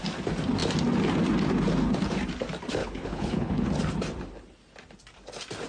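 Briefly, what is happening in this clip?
A cat's paws pattering and thumping as it runs and scrambles about on a hard surface.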